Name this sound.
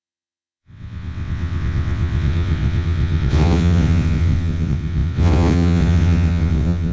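motorcycle engine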